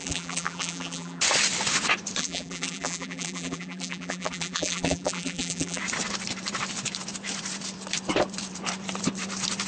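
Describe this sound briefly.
Handling noises from a bamboo sushi rolling mat and plastic wrap being worked by gloved hands: scattered light clicks and taps of the bamboo slats, brief crinkling of the film, and a few louder knocks, over a steady low hum.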